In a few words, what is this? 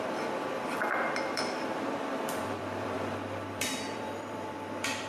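dishes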